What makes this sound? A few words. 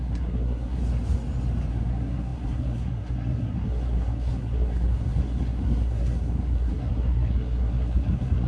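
train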